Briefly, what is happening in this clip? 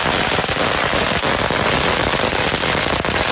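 A long string of firecrackers going off in one continuous rapid crackle of bangs, with a few brief breaks.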